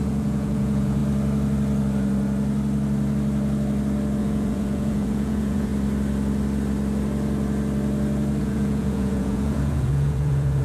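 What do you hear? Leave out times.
Grimme Maxtron 620 self-propelled sugar beet harvester running while harvesting: a steady, loud engine drone with machinery hum.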